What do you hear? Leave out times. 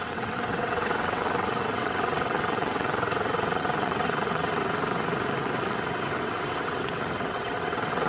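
A boat engine running steadily at idle.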